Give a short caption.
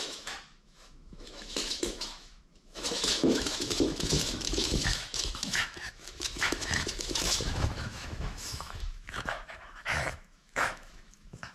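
French bulldog panting hard in irregular bursts while playing with a rubber chew toy.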